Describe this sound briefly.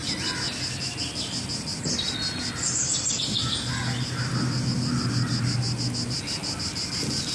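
Insects trilling steadily in a continuous high-pitched, finely pulsing chorus, with a few short bird chirps scattered through.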